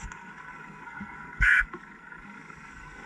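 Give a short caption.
Underwater sound picked up inside a camera housing on a scuba dive.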